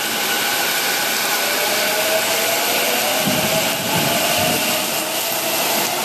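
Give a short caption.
E233 series electric train pulling out in heavy rain: its motors give a whine of several tones that rises in pitch as it gathers speed, with low knocks of the wheels over the rails, fading as it leaves. A steady hiss of downpour runs under it all.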